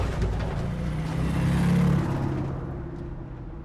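A truck engine revs and then fades away.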